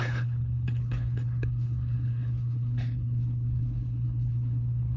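Steady low hum with a few faint, soft rustles and clicks.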